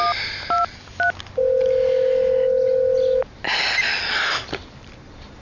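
Cordless phone being dialled: the dial tone cuts off, three keypad tones sound about half a second apart, then a steady ringback tone runs for about two seconds. Just after the ringing stops comes a short burst of breathy hiss, then a click.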